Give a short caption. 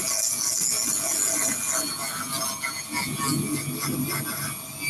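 Dremel rotary tool running with a sanding bit held against a cork float, its motor whine steady under a rasp of sanding that comes in bursts as the bit is pressed to the cork.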